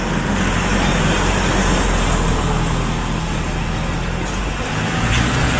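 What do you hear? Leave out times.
A car engine idling with a steady low hum.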